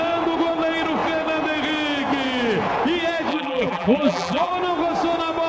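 A male radio football commentator's drawn-out goal cry, one vowel held on a steady high pitch for about three seconds, then breaking into shorter rising and falling shouted calls.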